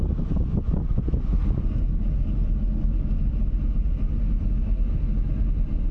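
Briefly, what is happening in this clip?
A car driving, heard from inside the cabin.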